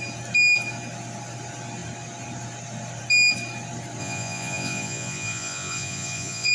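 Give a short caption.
Keypad beeps from a CNC laser cutter's control panel as its buttons are pressed.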